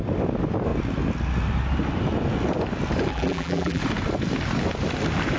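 Wind buffeting the microphone over the running diesel engine of a wheel loader, with a rush of branches through the middle as the white spruce it is pushing goes over.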